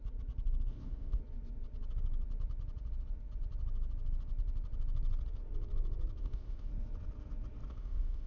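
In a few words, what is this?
pencil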